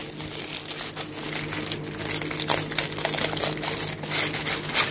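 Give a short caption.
Plastic bags and wrapping crinkling irregularly as they are handled.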